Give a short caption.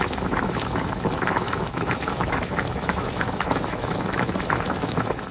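Curry hot-pot broth bubbling at a simmer in a cast-iron pot: a faint, steady crackle of small bubbles.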